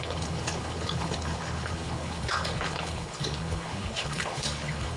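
Thick egusi soup bubbling in a large pot as a spatula stirs it, with scattered soft crackles and a few sharp clicks of the spatula against the pot, the loudest about halfway through, over a steady low hum.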